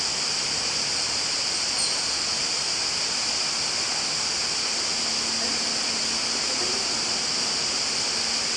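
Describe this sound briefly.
Steady background hiss with a faint low hum.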